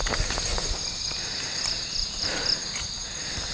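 A steady, high-pitched chorus of insects in the forest, with a few soft footsteps on a dirt path near the start.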